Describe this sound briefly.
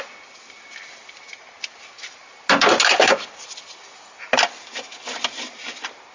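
Ratchet wrench on a 10 mm socket and extension clicking as a nut is loosened.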